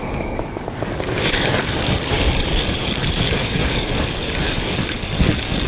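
Fly reel's drag clicking rapidly as a hooked trout runs and pulls line off the reel, setting in about one and a half seconds in and running on steadily.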